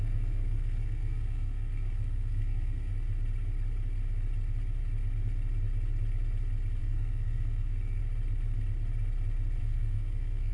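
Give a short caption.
Aircraft engine and propeller idling steadily with the plane standing still, heard deep and loud from a camera mounted on the wing.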